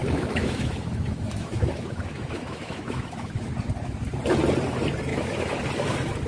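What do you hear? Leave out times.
Wind buffeting the microphone over sea water splashing and washing at the shore.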